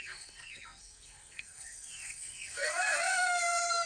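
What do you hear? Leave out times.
A flock of young Brahma chicks peeping continuously.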